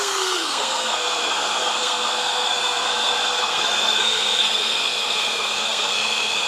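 Craftsman cordless drill driving a large wood auger bit into a log, its motor whining under heavy load. The pitch drops within the first second as the bit bites in, then holds steady as it bores.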